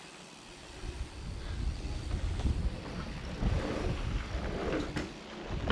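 Wind buffeting a helmet-mounted camera's microphone and bike tyres rolling over a dirt trail as a mountain bike rides downhill, swelling after about a second. A couple of sharp knocks near the end.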